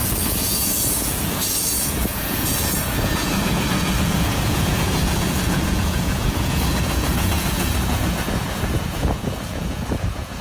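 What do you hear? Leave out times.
Freight cars of a mixed freight train rolling past close by.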